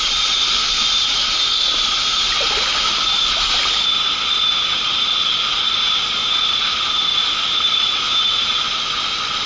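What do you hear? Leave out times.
Rainforest ambience: a steady high drone of insects.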